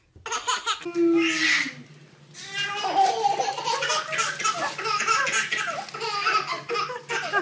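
A baby laughing hard in quick, repeated bursts.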